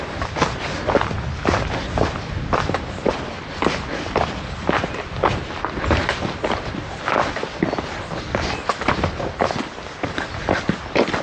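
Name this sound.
footsteps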